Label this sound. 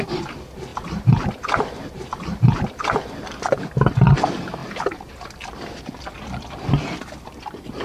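animal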